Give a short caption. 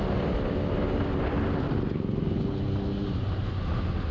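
Triumph Daytona 675's inline three-cylinder engine under way, its pitch climbing in several runs and dropping back between them as the bike accelerates and shifts up through the gears.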